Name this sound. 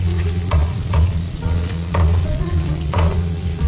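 frying pan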